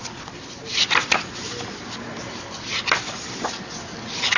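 Pages of a large paper artbook being turned by hand: three page turns about a second and a half apart, each a brief rustle of paper ending in a sharp flap as the page lands.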